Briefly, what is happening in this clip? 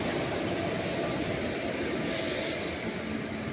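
An electric locomotive and passenger coaches of an express train departing and rolling past.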